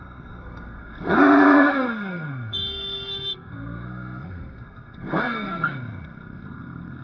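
Motorcycle engine revving twice while riding, each time rising sharply in pitch then falling away, with a smaller rise in between. A short horn beep sounds about two and a half seconds in.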